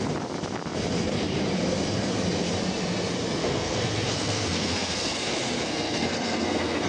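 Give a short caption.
Container wagons of an intermodal freight train rolling past at speed, with the steady, continuous noise of steel wheels running on the rails.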